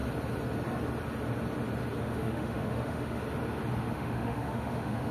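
An engine running steadily in a low, even rumble that does not rise or fall.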